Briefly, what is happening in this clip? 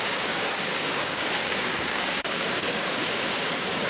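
Steady rain on a tarp shelter and the leaves around it: a constant hiss with many small ticks of single drops.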